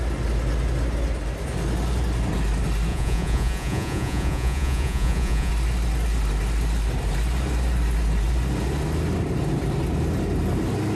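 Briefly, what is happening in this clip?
Race car engine running on a chassis dyno.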